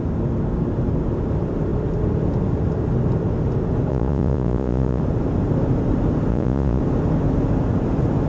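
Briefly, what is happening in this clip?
Seat Ateca FR's 2.0-litre four-cylinder TDI diesel under full-throttle acceleration from a standstill, heard from inside the cabin.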